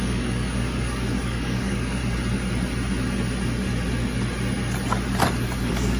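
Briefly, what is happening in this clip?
A steady low hum, the loudest sound throughout.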